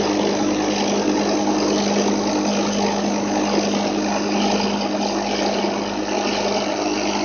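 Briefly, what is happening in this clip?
Drill press running fast as a mill, its cutter machining plastic cutting-board material: a steady motor hum with cutting noise.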